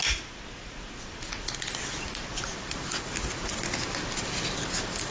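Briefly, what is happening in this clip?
Hands opening a plastic Play-Doh tub and handling the dough.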